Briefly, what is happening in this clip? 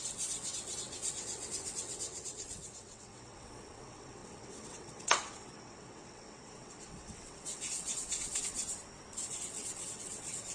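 Small sengon-wood slingshot frame being smoothed by hand with quick, short back-and-forth abrasive strokes, in two spells with a pause between them.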